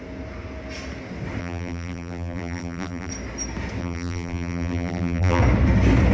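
Ship-to-shore container crane hoisting its empty spreader up out of the ship's cell, heard from the operator's cab: a low mechanical rumble that builds steadily and turns sharply louder about five seconds in.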